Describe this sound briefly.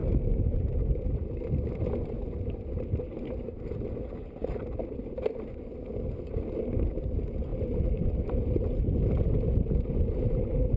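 Wind buffeting the microphone over the rumble and rattle of a mountain bike running fast down a rough dirt trail, heard muffled, with scattered sharp clicks.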